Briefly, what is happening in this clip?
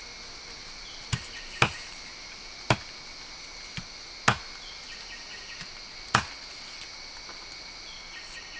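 Large knife chopping charred small animals on a wooden block under a banana leaf.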